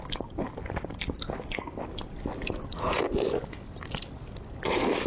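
Close-miked eating sounds of someone biting into and chewing a large chunk of food coated in thick spicy sauce: wet mouth clicks and smacks, with two longer, louder bites about three and five seconds in.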